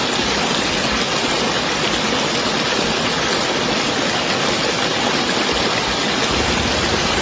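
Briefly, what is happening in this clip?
A shallow stream running over rocks: a steady rush of water with trickling.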